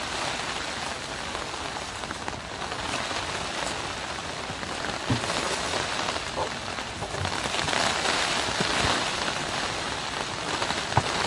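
Steady rain falling on the plastic cover of a hoop greenhouse, with a few light knocks partway through and near the end.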